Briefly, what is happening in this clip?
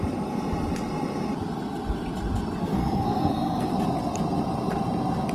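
Steady rushing background noise of outdoor camp cooking.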